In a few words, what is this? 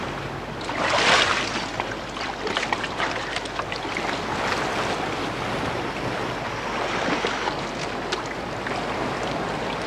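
sea waves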